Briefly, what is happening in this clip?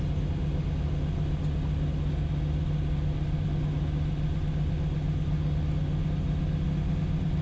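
Chevrolet Nova's engine running under way.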